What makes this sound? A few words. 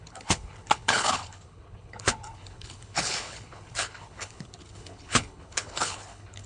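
hand tools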